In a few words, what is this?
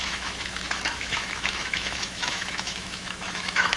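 footsteps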